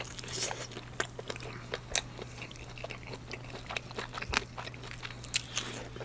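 Two people biting into and chewing kielbasa sausage close to a microphone: a run of faint, irregular mouth clicks and smacks over a steady low hum.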